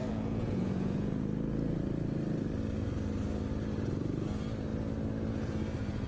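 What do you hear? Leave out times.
Dirt bike engine running at low speed, its revs rising and falling several times with the throttle.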